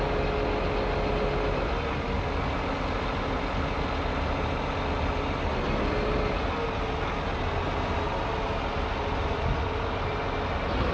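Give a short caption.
John Deere 8RX410 tractor's 9.0-litre six-cylinder diesel engine running steadily.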